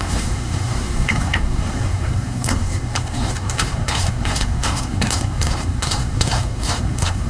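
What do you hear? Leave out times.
Small plastic clicks and taps from makeup containers and a plastic spatula being handled over glass dishes: a few scattered clicks.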